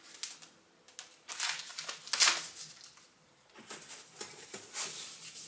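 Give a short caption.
Flat cardboard parts boxes and packaging being handled and stacked: irregular rustles, scrapes and light knocks in a few bursts.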